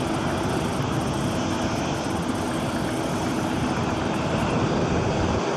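Airbus A330-300 airliner on final approach to land, its jet engines giving a steady, noisy rumble. The deepest part of the rumble drops away about five seconds in.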